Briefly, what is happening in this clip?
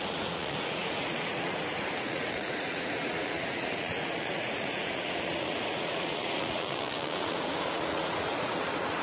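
Small waterfall and forest stream running, a steady, even rush of water with no break.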